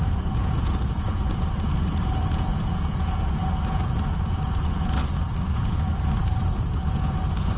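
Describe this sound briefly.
Wind buffeting the microphone of a bicycle-mounted action camera while riding fast in a criterium, a steady low rumble mixed with road and tyre noise.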